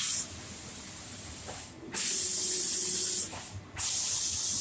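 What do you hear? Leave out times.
Automatic spray-painting machine's spray gun hissing as it sprays a finish coat, switching on and off in bursts.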